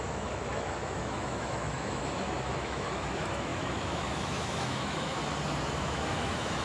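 A semi truck's diesel engine idling steadily, a low, even rumble under a wash of outdoor noise.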